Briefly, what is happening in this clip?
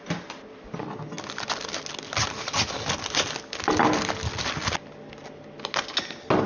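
Kitchen handling sounds: food packages and containers set down on the counter with a series of sharp knocks, mixed with plastic packaging crinkling and rustling.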